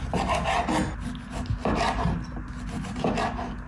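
Kitchen knife sawing through a ripe tomato into slices, the blade rasping through the skin and knocking on a wooden cutting board several times as each slice is cut through.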